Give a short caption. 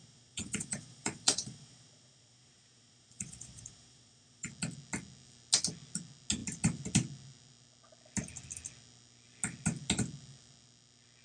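Computer keyboard typing in short runs of keystrokes with pauses between them.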